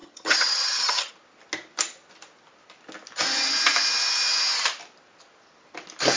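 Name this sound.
power screwdriver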